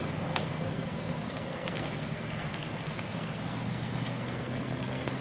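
Steak sizzling and crackling on a propane grill, with a few small pops, over a low steady hum.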